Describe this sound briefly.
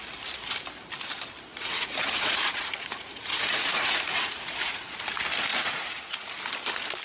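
Dry leaves and twigs rustling and crackling as branches are pulled and undergrowth is pushed through.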